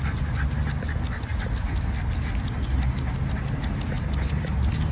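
A French bulldog panting, over a steady low rumble, with quick light clicks about five a second.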